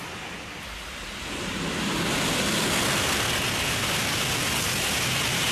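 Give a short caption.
Shinkansen bullet trains passing through a station at high speed in the rain, a rushing noise of wheels and air. A 500 series passes first.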